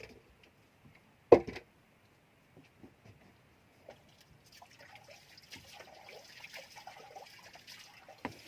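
Water trickling and lapping around a small fishing boat, the water sound growing a little louder from the middle on. A single sharp knock about one and a half seconds in is the loudest sound, with a lighter knock near the end.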